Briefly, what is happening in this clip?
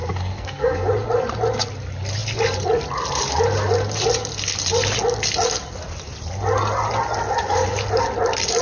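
Water from a garden hose spraying and splashing onto concrete, with a dog barking in repeated runs of short barks throughout.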